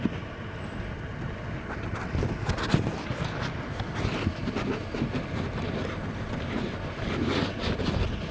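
Camcorder handling noise and footsteps on pavement as the person filming walks, a steady rustle with irregular knocks and a sharp bump just after the start.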